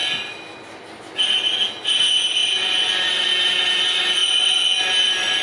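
Metal lathe turning a workpiece, the cutting tool screeching against the metal in a high-pitched squeal. The squeal drops away shortly after the start, returns about one and a half seconds in, and then holds steady as the cut goes on.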